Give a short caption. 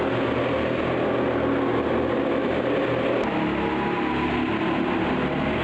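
Go-kart engines running, several engine notes at once shifting in pitch as the karts drive through a corner.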